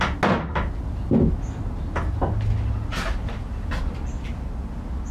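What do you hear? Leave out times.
Sharp wooden knocks on a test-assembled cupboard frame.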